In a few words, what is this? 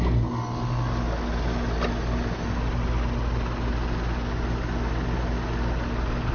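AC condenser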